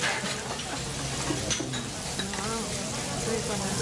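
Butter sizzling steadily as it melts and foams on a hot steel teppanyaki griddle.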